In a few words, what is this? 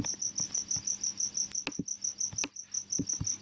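insect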